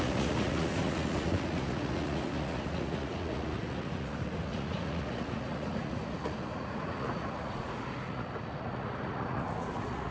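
Double-stack intermodal freight cars rolling past on the rails, a steady rumble of wheels on track that dies away as the last cars go by.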